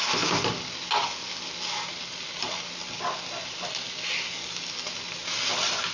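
Chicken fillets sizzling in a frying pan once the cooking water has boiled off and they are frying in their own fat and browned bits. A metal fork clicks and scrapes against the pan as the pieces are moved, with the sharpest click about half a second in.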